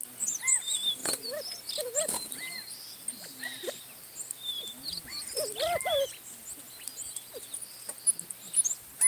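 Quail giving repeated soft, arched contact calls while small birds chirp at a higher pitch, with scattered light clicks on the gravel.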